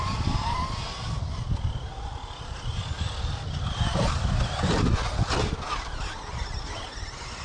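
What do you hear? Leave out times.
Tekno SCT410 electric short course RC trucks driving on grass, their brushless motors whining up and down in pitch as they speed up and slow down. A low rumble of wind on the microphone runs underneath.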